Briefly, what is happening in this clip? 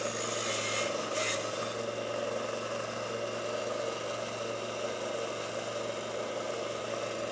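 Bench sander running steadily while angle iron is held against it, grinding steel.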